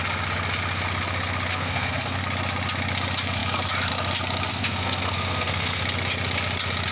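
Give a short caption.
Small stationary engine running steadily, belt-driving a sugarcane crusher as cane is fed through its rollers.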